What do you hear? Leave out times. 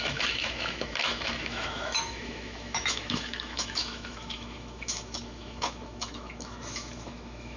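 Metal forks clinking and scraping against ceramic bowls, with ice clinking in glass jars, as spaghetti is eaten: a run of scattered sharp clinks.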